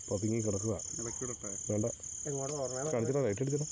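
A steady, high-pitched chorus of crickets, with men's voices talking over it in short phrases.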